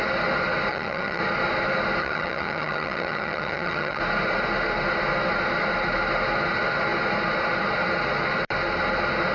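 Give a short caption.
An electric dryer running steadily.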